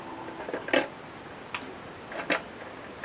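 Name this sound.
handling noise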